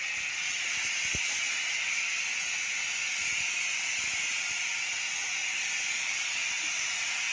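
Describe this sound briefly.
Steam cleaner's spray gun, with a detergent bottle fitted, jetting steam in one loud, steady hiss without a break.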